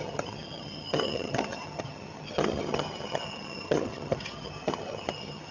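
Aerial fireworks shells bursting: about ten sharp bangs at uneven intervals, some coming in close pairs.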